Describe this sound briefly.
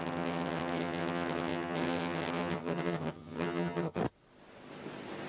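Steady hiss with a low hum, typical of a worn archival tape or film soundtrack.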